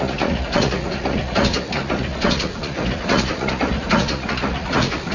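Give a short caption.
Steam winch engine running steadily.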